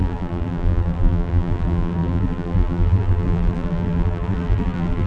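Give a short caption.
Steady rumble of city street traffic, a constant low noise with no single event standing out.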